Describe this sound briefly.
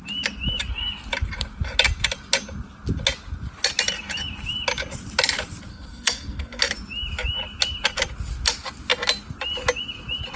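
Metal clicks, knocks and ratcheting of an Alaskan chainsaw mill being reset by hand, its rails moved down to a new cutting height; the chainsaw is not running.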